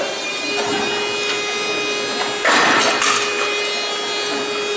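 A steady background hum. About two and a half seconds in there is a short, loud scrape, then a smaller one, from hands working on hardware and cables at the camera mount.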